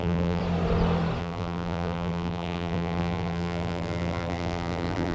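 An engine running: a low, steady drone, with faint high chirps above it.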